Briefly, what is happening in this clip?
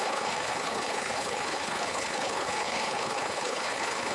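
Home-movie film projector running: a steady mechanical whir and clatter from its motor and film transport.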